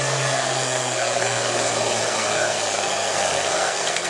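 John Deere diesel farm tractor pulling a weight-transfer sled at full throttle. Its engine note slowly drops as it lugs down under the load.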